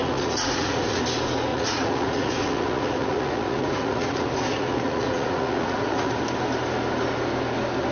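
A steady mechanical hum with a thin steady whine, as from a fan or ventilation unit, with a few light clicks and rattles, the clearest near the start and about one and a half seconds in.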